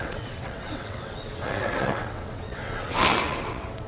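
Welsh pony breathing out hard twice: a soft breathy exhalation about two seconds in and a louder one near the end.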